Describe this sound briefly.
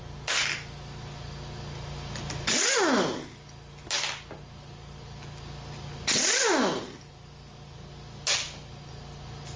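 Impact wrench turning a T40 Torx bit through a stack of adapters and an extension, breaking loose the six set screws that hold a starter's nose cone.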